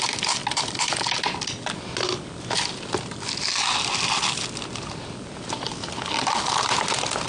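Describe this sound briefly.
Crunching and rustling of a chunky perlite-and-bark potting mix and a clear plastic nursery pot being handled. It comes in irregular bunches of scrapes and small clicks, with short pauses between.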